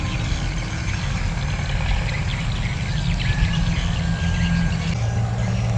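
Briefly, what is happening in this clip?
Outdoor ambience: birds chirping and insects over a steady background noise.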